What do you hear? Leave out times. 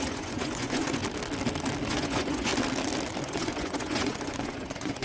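Wheels rolling over a gravel and dirt road, crackling steadily under a small motor's even whir.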